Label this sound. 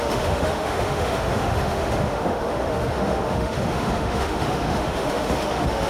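freight train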